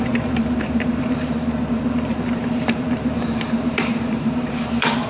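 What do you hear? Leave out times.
Plastic clicks and light knocks of a toy foam-dart blaster and its dart magazine being handled, darts being pushed in and pulled out.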